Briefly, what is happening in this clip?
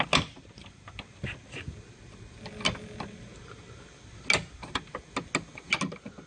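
Irregular clicks, knocks and light rattles of hands and a screwdriver fitting a Bosch ABS hydraulic unit back into its bracket and seating its clips on the rubber grommets. The knocks come singly and in small clusters.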